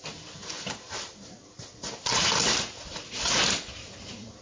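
Carpet being torn up off its tack strips: two loud tearing rips about a second apart, between softer rustling and shuffling.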